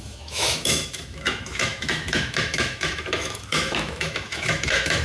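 A metal spoon clinking against a ceramic bowl while stirring barbecue sauce, about four quick clinks a second, starting about half a second in.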